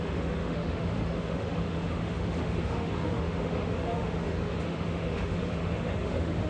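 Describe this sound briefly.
Bus-stand street noise: a large bus engine idling nearby with a steady low hum, under traffic and people's voices.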